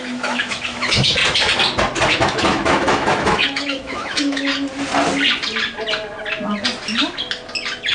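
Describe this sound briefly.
Pet budgerigars chattering.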